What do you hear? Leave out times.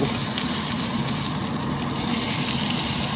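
A thick rump steak sizzling in a hot frying pan.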